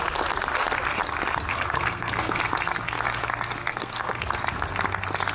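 Audience applause, many hands clapping together, easing off slightly near the end.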